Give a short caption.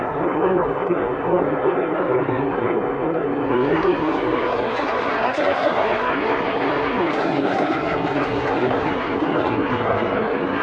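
Jet engine noise from a Sukhoi Flanker-family twin-engine fighter flying display manoeuvres: a loud, continuous rushing roar.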